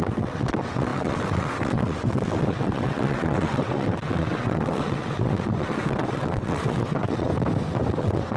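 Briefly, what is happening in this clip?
Wind buffeting the microphone of a Piaggio MP3 three-wheeled scooter at road speed, over its engine and tyre noise; the rumble gusts and crackles steadily.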